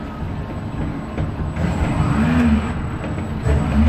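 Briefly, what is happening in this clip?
ABB industrial robot arm's servo motors whining as the arm swings back and forth, the pitch rising and falling with each move, over a steady low machine hum.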